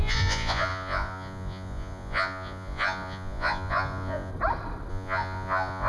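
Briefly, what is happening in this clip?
Dog barking at intervals, mixed with a handler's short called-out cues to the dog as it runs an agility course.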